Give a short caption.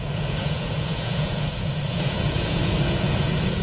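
Twin General Electric J85 turbojets of a Northrop F-5E Tiger taxiing: a steady high whine over a low rumble.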